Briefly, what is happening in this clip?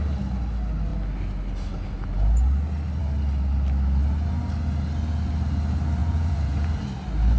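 Caterpillar 140G motor grader's diesel engine running under load as its blade mixes and windrows gravel and soil, a steady low drone with a whine above it. It grows fainter as the machine moves off.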